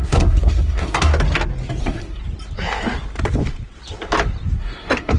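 Idling diesel engine of a U445 DT tractor with repeated metal clanks and knocks from the sheet-metal cab door and fittings as the driver climbs out.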